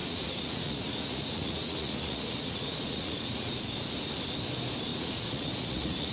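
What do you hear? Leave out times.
Steady, loud factory machinery noise with a constant high hiss over it.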